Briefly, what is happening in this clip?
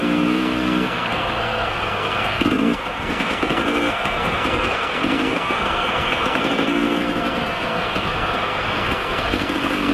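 Off-road motorcycle engine revving up and down as it rides a trail, the pitch rising and dropping again and again with gear changes and throttle, over a steady rumble and hiss.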